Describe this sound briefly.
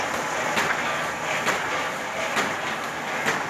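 Duplex-paper roll-to-sheet cutting machine running steadily.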